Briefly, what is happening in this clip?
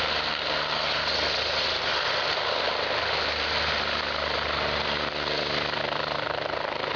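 Eurocopter EC-145 twin-turbine helicopter taking off: loud, steady rotor and turbine noise as it lifts off the pad, hovers and climbs.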